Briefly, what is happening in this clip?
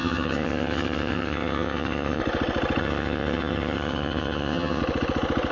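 KTM 350 EXC-F single-cylinder four-stroke dirt bike engine idling steadily.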